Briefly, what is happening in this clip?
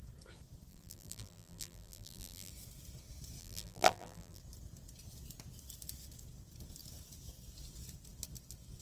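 Knife cutting raw chicken held in the hand, with the blade and dropped pieces knocking against a metal grill pan: irregular sharp clicks and taps.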